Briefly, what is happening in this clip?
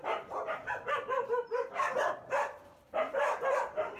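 Dogs barking and yelping in long runs of rapid calls, broken by short pauses.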